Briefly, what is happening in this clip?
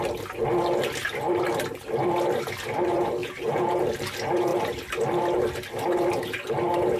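Whirlpool Cabrio top-loading washing machine agitating a load in deep water with the lid open: water sloshing.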